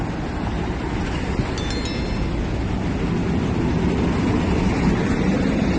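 Street traffic: car engines running as cars pull out across a junction, with a deeper, steadier engine note coming in near the end. About two seconds in, a short bright chime sounds over the traffic.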